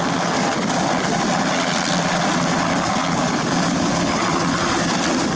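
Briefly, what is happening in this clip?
Bell 206-type light turbine helicopter hovering low and settling onto its skids: turbine and two-blade rotor running steadily and loud, with a low hum under a broad rushing noise.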